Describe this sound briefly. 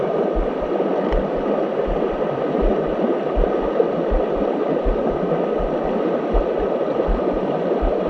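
Creek water running in a steady, even rush.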